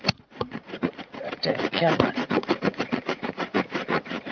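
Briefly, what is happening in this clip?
Aitor Oso Blanco knife's saw-back spine sawing through a branch of firm wood.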